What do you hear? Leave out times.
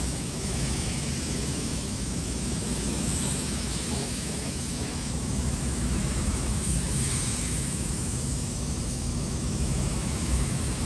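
A steady low rumble.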